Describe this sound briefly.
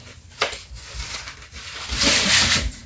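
Paper and cardboard of a vinyl record's packaging rustling and rubbing as it is handled.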